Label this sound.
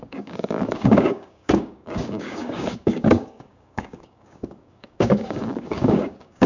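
handling noise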